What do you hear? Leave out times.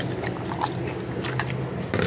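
A dog chewing and eating food: irregular crunching clicks and mouth sounds.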